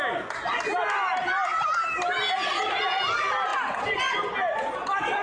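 Crowd of spectators shouting and cheering at a wrestling match, many voices overlapping without a pause.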